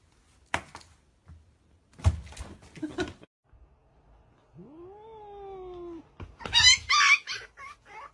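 A few short knocks, then a cat's long meow that rises and slowly falls, followed about half a second later by a louder, harsh burst of yowling.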